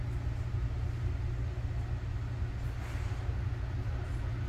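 Interior running noise of a Yongin EverLine light-rail car, a Bombardier ART 200 driven by linear induction motors, travelling along the track: a steady low rumble with a little more hiss about three seconds in.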